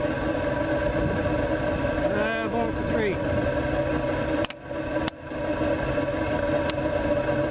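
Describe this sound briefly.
Steady, loud droning hum of the running flame-and-exhaust-pipe rig, holding several fixed tones.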